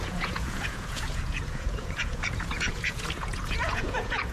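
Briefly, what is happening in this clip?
A group of ducks quacking and calling, many short calls following one another and overlapping, over a steady low background rumble.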